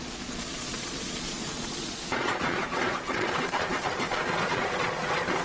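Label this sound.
frying food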